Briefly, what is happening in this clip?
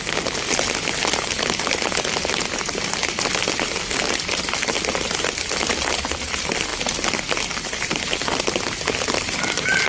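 Steady rain: a dense patter of drops striking a surface.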